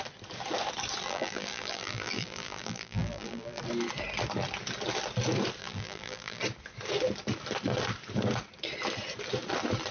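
Diamond painting canvas, covered in plastic film and a paper sheet, being rolled up by hand, crinkling and rustling irregularly, a little louder about five and a half and eight and a half seconds in.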